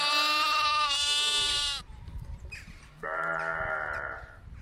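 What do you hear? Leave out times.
Sheep bleating.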